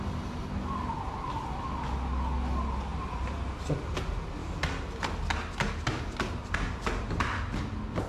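A short siren-like tone falling in pitch over and over, several times a second, for about two seconds. Then footsteps on marble stairs as people climb: sharp knocks about two a second.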